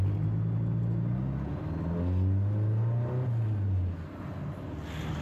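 Small Fiat car's engine, heard from inside the cabin through its modified homemade exhaust, accelerating in gear. The revs rise, drop briefly about one and a half seconds in at a gear change, rise again, then fall away about three and a half seconds in as the throttle is lifted, leaving a quieter steady run.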